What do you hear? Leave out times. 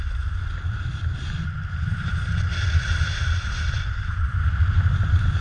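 Wind buffeting the microphone of a pole-mounted action camera during a snowboard descent, a heavy low rumble. Over it.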